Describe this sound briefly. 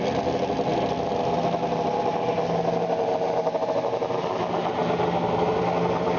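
Snowmobile engines running on the ice, their pitch rising and falling as they rev.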